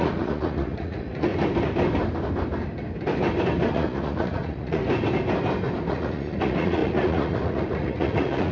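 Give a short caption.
A Norfolk Southern freight train's covered hoppers and tank cars rolling past close by, steel wheels clacking over the rail joints in a steady rhythm.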